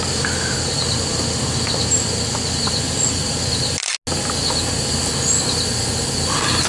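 Steady chirring of insects such as crickets over a low outdoor background. The sound drops out for an instant about four seconds in, at an edit cut.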